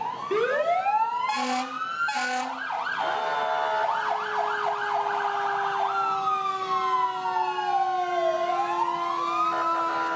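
Fire truck sirens sounding as the trucks pass: sirens winding up, two short horn blasts about two seconds in, a fast yelp, then a slow wail falling and rising again, over a lower tone that slowly slides down.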